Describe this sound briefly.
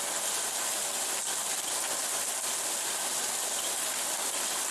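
Steady rain falling as an even hiss, with a few single louder drop hits now and then.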